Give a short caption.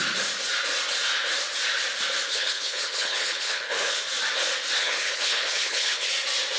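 Rapid, even back-and-forth hand scrubbing strokes on the engine block of a Belarus 820 tractor, cleaning it before the cylinder liners are fitted.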